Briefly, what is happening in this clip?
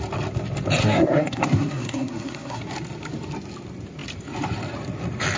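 Wet nylon fishing net being hauled by hand over the wooden gunwale of a small outrigger boat: mesh rustling and dripping, with water splashing at the hull.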